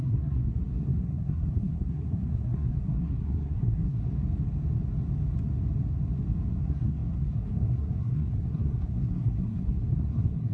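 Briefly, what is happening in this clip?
Steady low rumble of a Boeing 747-400's four Pratt & Whitney PW4056 turbofans and the rushing airflow, heard from inside the cabin behind the wing during the climb after takeoff.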